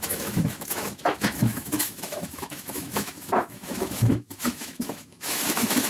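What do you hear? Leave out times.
Unboxing sounds: a cardboard box and its packing being handled, with knocks and scrapes, and a plastic bag crinkling as a wooden cabinet heater is pulled out of it.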